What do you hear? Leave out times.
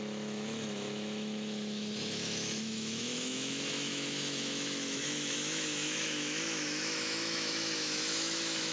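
Super stock pulling tractor's engine, a John Deere 7280, running at full throttle under the load of the sled.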